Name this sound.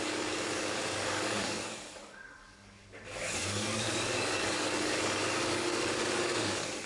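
sewing machine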